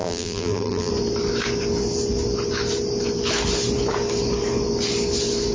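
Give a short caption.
Pages of a hardcover photo book being turned by hand: a few soft, short paper swishes and slides over a faint steady hum.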